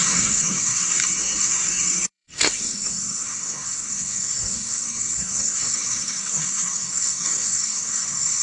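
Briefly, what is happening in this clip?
Steady high-pitched drone of a chorus of insects, such as crickets or cicadas, in tropical forest, with a few faint clicks.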